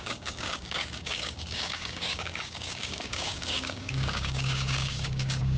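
Paper envelope slit open with a folding knife, then the letter pulled out and unfolded: a dense run of rustling, scraping and crinkling paper. About three and a half seconds in, a low steady hum comes in under it.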